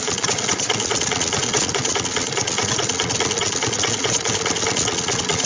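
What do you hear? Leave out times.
Yanmar A3 single-cylinder diesel engine running, with a rapid, even firing beat.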